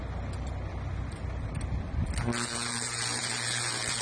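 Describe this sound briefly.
High-voltage overhead power line arcing, drawn out from a lineman's hot stick.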